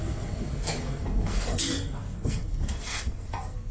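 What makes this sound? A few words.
elevator door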